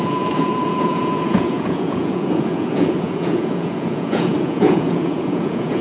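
R188 subway train heard from inside the car running through a tunnel: a steady rumble of wheels on rail with scattered rail-joint clicks. A steady whine stops about one and a half seconds in, and brief high-pitched wheel squeals come around the middle and again near the end.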